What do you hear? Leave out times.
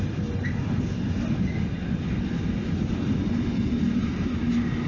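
Intermodal freight train of container and swap-body wagons rolling steadily past: a continuous rumble of wheels on rails.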